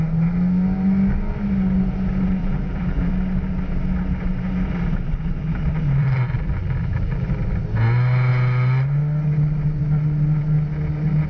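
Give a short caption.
Yamaha WaveRunner personal watercraft running at speed over open water, its engine note rising and falling several times as the throttle changes, over a steady rush of water.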